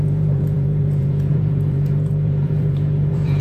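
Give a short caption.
A steady low hum of a few held tones, with faint soft squishes and light ticks from fingers pressing dimples into soft, risen yeast dough in a round baking tray.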